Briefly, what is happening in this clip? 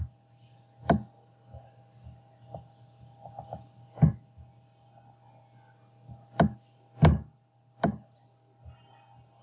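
Computer mouse clicking while a line is dragged on screen.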